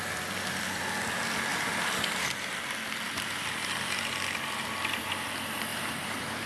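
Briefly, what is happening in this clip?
HO scale model train, a diesel locomotive pulling hopper cars, running along the track.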